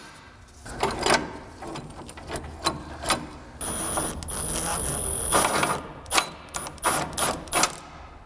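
Scattered metal clicks and clinks as an internal coil spring compressor's threaded rod and hooks are fitted into a GMT400 truck's front coil spring. About three and a half seconds in, a steady whir with a thin high whine runs for about two seconds.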